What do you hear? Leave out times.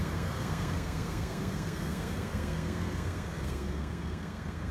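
Street traffic noise: a steady rumble of passing road vehicles that slowly swells and eases.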